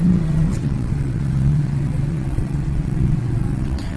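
A steady low rumble with no speech over it.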